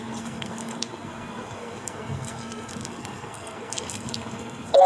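Thick curd squeezed from a plastic pouch onto soya chaap pieces in a steel bowl: faint squishing and small wet plops. About four and a half seconds in, a brief, loud, high-pitched sound cuts in.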